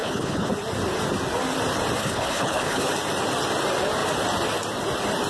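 Heavy downpour on a flooded street: a steady rush of rain and running water.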